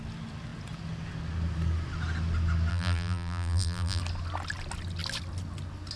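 Water sloshing and splashing as hands rub and rinse oyster mushrooms in a metal basin, with small irregular splashes and clicks, over a low steady hum.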